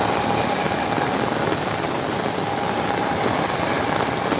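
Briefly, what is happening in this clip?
Heavy rain falling steadily.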